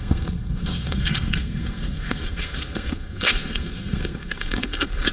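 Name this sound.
footsteps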